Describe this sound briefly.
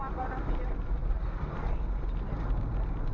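A car driving at low speed, heard from inside the cabin: a steady low rumble of engine and tyres on the road. Faint voices come through now and then.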